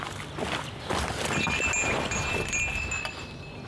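A few rustling clicks, then hanging metal garden bells clinking, the loudest strike about two seconds in, and ringing on with several high, steady tones.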